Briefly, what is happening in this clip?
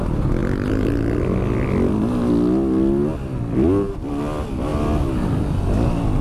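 Motocross bike engine ridden hard, heard up close, its revs rising and falling continuously through the gears.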